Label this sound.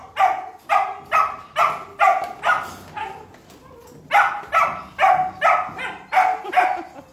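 dog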